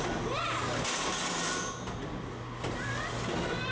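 Beetleweight combat robots fighting in a plastic-walled arena: a spinning weapon and drive motors running, with knocks and a burst of grinding about a second in, under spectators' voices.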